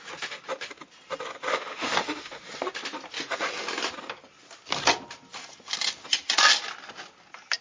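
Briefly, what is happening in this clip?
Sony CDP-M19 CD transport with its KSS-210A pickup running with the disc spinning.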